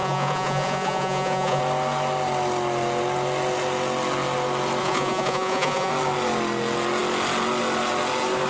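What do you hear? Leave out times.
Mega mud truck's engine revving hard as the truck churns through a deep mud pit, its tires slinging mud.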